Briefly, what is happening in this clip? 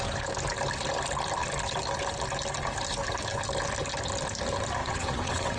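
Small tabletop water fountain running, water trickling and splashing steadily from spouted pots down into its basin.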